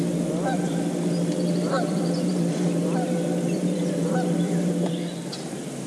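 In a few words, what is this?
goose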